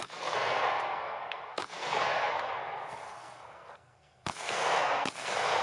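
9mm (9x19mm) handgun shots, each trailing a long rolling echo: two shots about a second and a half apart, then after a gap three more in quicker succession near the end.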